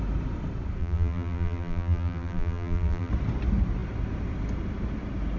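Low, steady rumble of a vehicle engine running, with a few faint light clicks.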